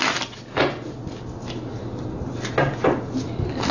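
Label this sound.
playing cards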